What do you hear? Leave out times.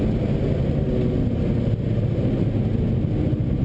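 Nissan GT-R's twin-turbo V6 heard from inside the cabin under hard driving.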